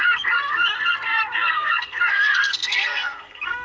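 Herring gull calling: a fast run of loud call notes that bend up and down in pitch, which stops a little past three seconds in, with one short call near the end.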